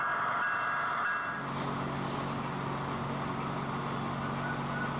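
HO scale model diesel locomotive's sound decoder playing diesel engine sound through its small onboard speaker, running steadily. About one and a half seconds in, the sound shifts from a higher whine to a lower, steady engine note.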